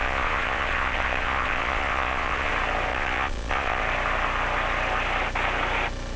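Two-stroke engine of a Buccaneer II amphibious ultralight running at high power during the takeoff roll. It comes through the headset mic and radio as a loud, steady drone with hiss on top, and the hiss drops out briefly twice: about three seconds in and near the end.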